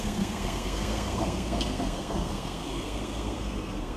leipzig alt-lindenau, georg-schwarz-straße zwischen ecke erich-köhn-straße & ecke calvisiusstraße
sound-walk? langsam umhergehen mit mikrophonen am rucksack in der georg-schwarz-straße zwischen calvisius- und erich-köhn-straße. fahrzeuge, bauarbeiten, anwohner.